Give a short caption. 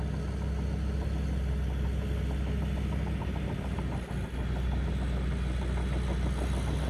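Caterpillar crawler dozer's diesel engine running steadily with a low drone and a rattle over it, growing louder as the machine comes close.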